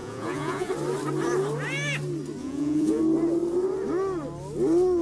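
Several spotted hyenas calling at once, with overlapping pitched calls that rise and fall, over a low steady hum.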